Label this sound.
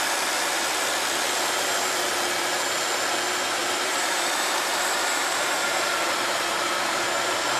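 electric motor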